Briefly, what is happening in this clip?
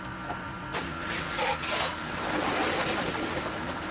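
Pressure washer running steadily.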